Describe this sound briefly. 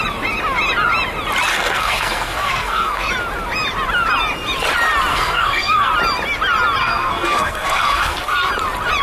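A large flock of geese honking, many calls overlapping without a break.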